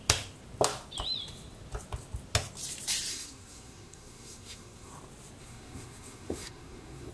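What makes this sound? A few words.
kitchen utensils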